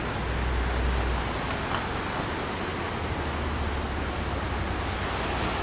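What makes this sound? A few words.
ocean waves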